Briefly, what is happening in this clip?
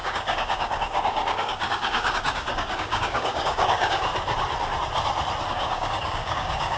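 LMS 'Jubilee' class 4-6-0 steam locomotive No. 45617 Mauritius working hard up a steep gradient without a banking engine, hauling a passenger train; its exhaust beats grow steadily louder as it approaches slowly.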